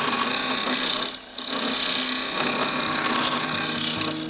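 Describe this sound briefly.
Negative rake scraper cutting across a yew and epoxy-resin hollow form spinning on a wood lathe.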